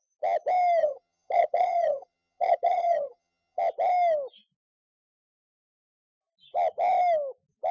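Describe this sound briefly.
Spotted dove cooing.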